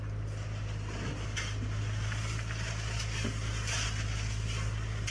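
Gravel being tipped from a wheelbarrow and shovelled, crunching and scraping, with a sharp knock about a second in and a louder scrape near the end, over a steady low hum.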